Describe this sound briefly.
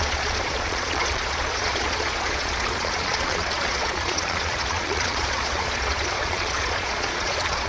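Shallow rocky stream flowing over stones: a steady, even rush of water, faint at the microphone.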